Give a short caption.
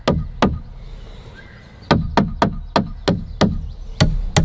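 Claw hammer driving nails into 2x4 wooden framing.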